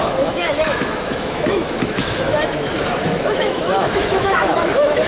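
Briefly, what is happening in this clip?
Busy, echoing sports-hall background: several people's voices talking at once, with scattered sharp clicks and knocks on top and a faint high steady tone coming and going.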